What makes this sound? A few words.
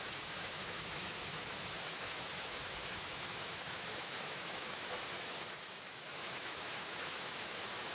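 rain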